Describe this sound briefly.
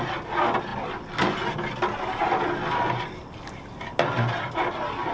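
Kitchen prep work.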